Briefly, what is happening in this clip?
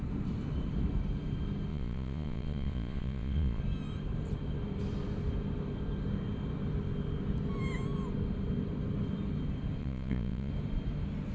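Steady low rumble of a distant engine with a low hum, unchanging throughout.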